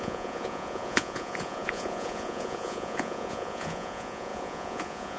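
Steady buzzing hum of a large honey bee swarm clustered on a cut white fir branch close by, with a few sharp clicks scattered through it.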